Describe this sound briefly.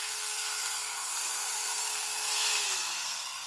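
Skil plunge router running with a steady whine as it cuts a shallow, flat-bottomed recess in a wooden window sash for a Dutchman patch.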